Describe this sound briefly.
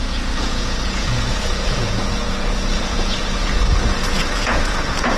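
A steady low mechanical hum.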